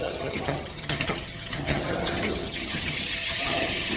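Mountain bike rear drivetrain turning in a stand, with the 12-speed Ictus Evolve cassette, chain and rear derailleur making rapid ratcheting clicks, settling into a steadier whir about halfway through.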